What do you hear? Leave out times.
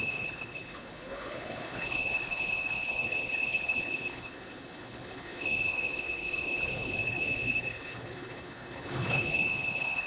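Doosan Puma 800LMB II CNC turning center running its spindle with the large four-jaw chuck spinning empty.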